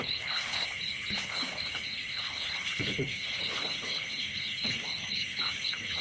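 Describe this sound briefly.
Night-time chorus of insects and frogs.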